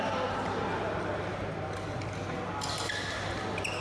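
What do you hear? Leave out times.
Badminton rally in a large hall: rackets hitting the shuttlecock, sharp cracks at irregular intervals over a bed of voices.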